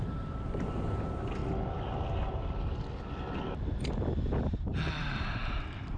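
Wind buffeting the microphone, a steady low rumble, with a few short clicks and rustles over it.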